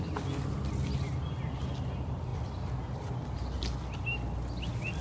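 Walking outdoors with the dogs: a steady low rumble with scattered faint clicks of steps, and a small bird chirping several times in the second half.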